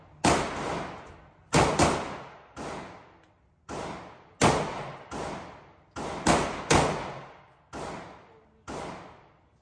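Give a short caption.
Gunshots in an indoor shooting range, about sixteen shots at an uneven pace, each one ringing off the concrete lane walls before the next.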